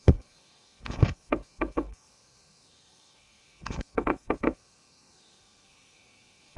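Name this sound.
knocking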